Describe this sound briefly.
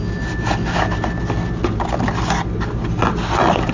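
Trading cards and packs being handled in their box: faint, irregular rustles, slides and light taps of card stock and wrappers.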